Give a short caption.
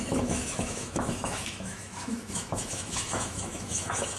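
Felt-tip markers scratching and squeaking across paper in quick, irregular strokes.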